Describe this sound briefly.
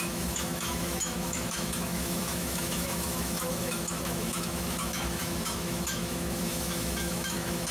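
Chopped steak and onions sizzling on a flat-top griddle while two metal spatulas chop, scrape and turn the cheesesteak meat, with frequent irregular clanks of steel on the steel plate. A steady low hum runs underneath.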